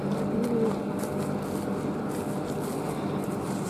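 Steady low hum, with light footsteps on a gritty pavement.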